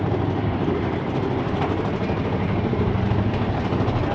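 Big Thunder Mountain Railroad mine-train roller coaster running along its track, heard from a seat on the train: a loud, steady rattling clatter of the cars and wheels.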